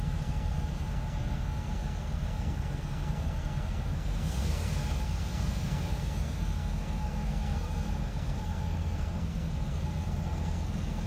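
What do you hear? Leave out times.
Engines idling in a steady low rumble.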